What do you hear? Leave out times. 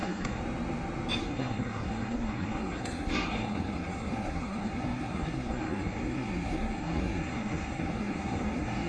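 Restaurant ambience: a steady low hum and rumble, with a few light clinks of glass and tableware.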